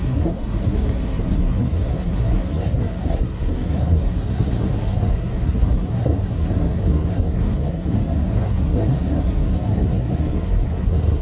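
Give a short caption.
Hong Kong Peak Tram funicular car running downhill, heard from inside the car: a steady, loud low rumble of the wheels on the rails, with a thin steady whine above it.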